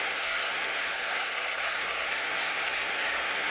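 A large church congregation applauding, a steady, dense noise.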